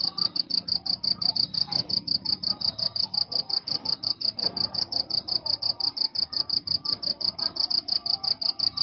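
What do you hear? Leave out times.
A cricket chirping steadily in a high, rapid, even pulsing trill.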